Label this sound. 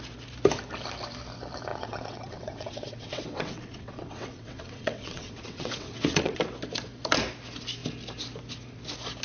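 spray nozzle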